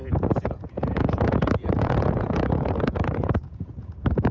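Strong wind buffeting an unshielded microphone: a loud, gusty rumble that swells and dips irregularly.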